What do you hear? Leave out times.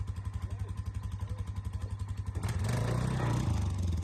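A red utility ATV's engine idles with a fast, even throb while the quad rolls back down a metal trailer ramp.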